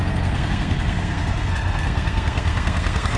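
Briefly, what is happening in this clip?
Mahindra 235 DI tractor's diesel engine running steadily under load as it pulls a nine-tine cultivator, a fast, even chugging beat from the exhaust.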